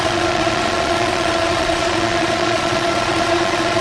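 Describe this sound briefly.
Four Delta AFB1212SH 120 mm fans running at full speed (up to 3400 rpm) through a radiator: a steady rush of air with several steady humming tones from the blades.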